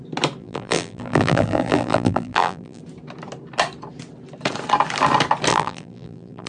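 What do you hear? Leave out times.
Plastic food packages and bottles clicking and tapping as they are set one after another into clear plastic fridge organizer bins, a steady run of sharp little knocks.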